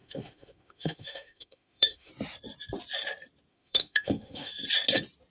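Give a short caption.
Irregular clinks, taps and scrapes of a spoon against a container and a plastic funnel as instant coffee is scooped and tipped into a plastic water bottle.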